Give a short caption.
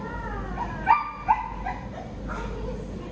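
A dog barking.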